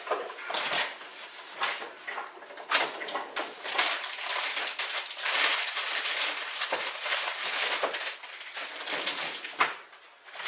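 Crinkling and rustling of plastic packaging, most likely a bag of cheese being opened and handled, loudest and most continuous through the middle, with a few sharp knocks about two and a half seconds in and near the end.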